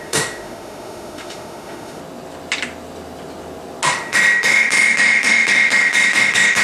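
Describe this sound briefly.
Steel hammer setting copper rivets in a leather sheath: about nine separate blows.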